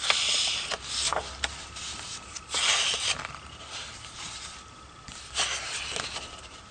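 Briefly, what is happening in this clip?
Sheets of paper rustling and sliding as they are handled and laid down, in several short bursts.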